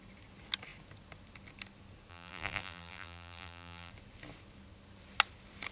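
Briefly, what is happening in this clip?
Handling noise on a Canon EOS 5D camera: irregular small clicks and scratches.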